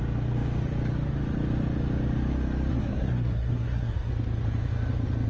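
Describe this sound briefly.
Arctic Cat Alterra 450 ATV engine running steadily under throttle, heard from on board.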